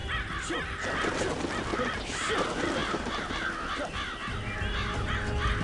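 A flock of crows cawing, many calls overlapping one another throughout, over a low background rumble.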